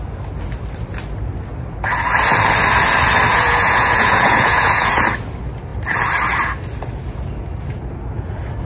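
Pole saw running in a burst of about three seconds, then cutting in again briefly for under a second.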